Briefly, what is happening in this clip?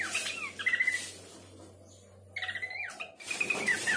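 Pelanduk semak (Horsfield's babbler) singing: each bout opens with a fast rattling trill and runs on into quick up-and-down notes.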